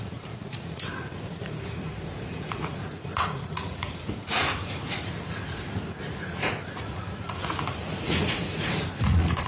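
Small metallic clicks and taps of a screwdriver and fingers working the cover screws of a 2.5-inch laptop hard drive, a few sharp ticks spaced a second or more apart, with a duller knock near the end as the drive is handled on the table.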